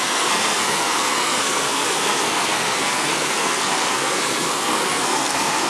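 Small waterfall and a shallow stream rushing over rocks: a steady, even splashing hiss.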